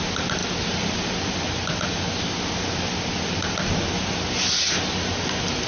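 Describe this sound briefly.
Computer mouse clicking.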